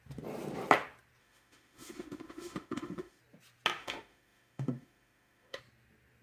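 Utensil scraping and tapping against plastic tubs as solid coconut oil is scooped out. There are two rough scraping stretches and several sharp clicks.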